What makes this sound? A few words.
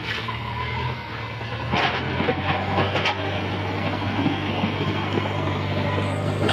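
backhoe loader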